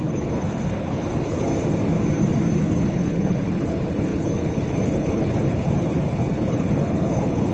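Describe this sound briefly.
Jet engines of an aerobatic formation, the Surya Kiran team's BAE Hawk jet trainers, flying the display overhead.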